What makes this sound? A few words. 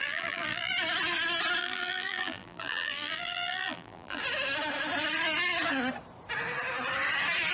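badger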